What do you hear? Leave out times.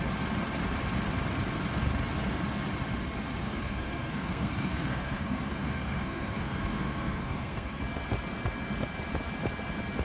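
Coast Guard MH-65 Dolphin helicopter in flight, heard from aboard: a steady rotor and turbine din with a thin high whine over it.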